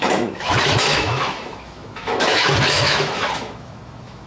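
Recoil pull-starter being yanked twice on a Predator 212 single-cylinder small engine, each pull a second-long whirring crank that dies away without the engine catching, because the fuel line was left disconnected. A sharp click near the end.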